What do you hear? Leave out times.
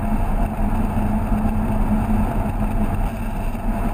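Mazda MX-5's four-cylinder engine running steadily at cruising speed, with tyre and road noise, heard from a GoPro mounted on the car.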